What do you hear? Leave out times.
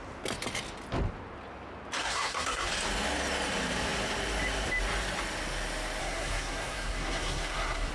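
A couple of thumps as the Holden Commodore sedan's door shuts.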